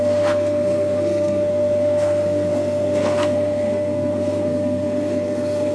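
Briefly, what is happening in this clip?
Forge air blower running steadily, blowing the coal fire while a steel bar heats in it, as a constant hum with a steady tone. A few short clicks are scattered through it.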